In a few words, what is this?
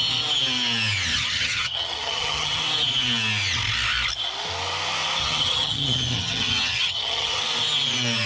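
power tool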